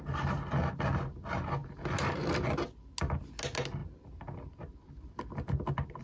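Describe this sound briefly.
Small plastic toy parts being pushed into and rubbed against a plastic Mrs. Potato Head body.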